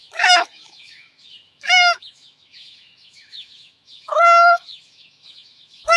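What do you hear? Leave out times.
A Russian blue cat meowing gently and sweetly.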